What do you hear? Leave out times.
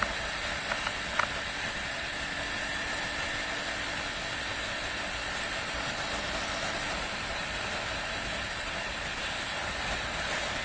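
Honda XR250's single-cylinder four-stroke engine running at a steady cruise while riding, mixed with wind rushing over the microphone.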